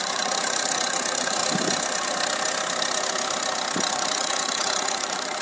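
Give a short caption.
Vintage Fordson tractor's four-cylinder engine running steadily under load, pulling a plough up a slope, growing louder as the tractor comes closer. It is going well.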